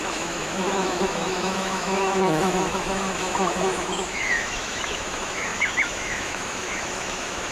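A flying insect buzzing close by, a wavering drone that stops about four seconds in, over a steady high-pitched insect chorus. A few short chirps come in the second half.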